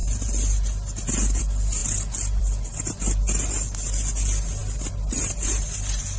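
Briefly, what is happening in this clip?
Two pale wooden blocks rubbed and scraped against each other close to the microphone. The scratchy rubbing swells and fades with each stroke, with scattered light clicks, over a steady low hum.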